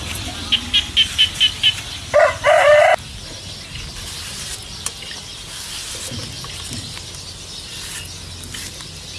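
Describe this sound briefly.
A quick run of about six short, high chirps.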